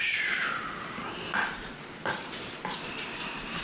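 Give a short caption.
A chef's knife cutting an onion on an end-grain wooden cutting board, giving separate sharp knocks at uneven intervals as the blade strikes the wood.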